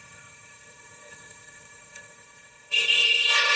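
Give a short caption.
Vehicle horns sounding.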